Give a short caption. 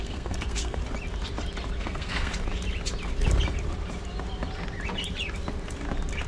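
A budgerigar colony chirping and chattering, with many short, overlapping calls throughout, over a steady low hum.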